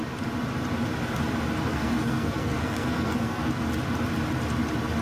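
Steady whooshing hum of a running fan or blower, with faint scrapes of a spatula stirring thick meat sauce in a stainless steel pot.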